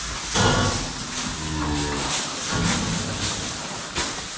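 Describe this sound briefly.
Holstein heifers mooing several times, in short calls, over scattered rustling and knocking of straw and pen gear.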